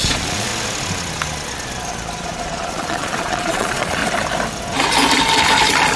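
Small electric motor of a homemade model tractor whirring steadily as it drives, with a louder, rougher stretch about four and a half seconds in.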